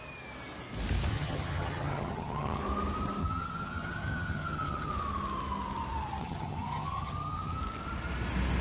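Emergency vehicle siren wailing: a slow rise and fall in pitch over about four seconds, then rising again, over a steady low rumble. The rumble starts about half a second in and grows louder near the end.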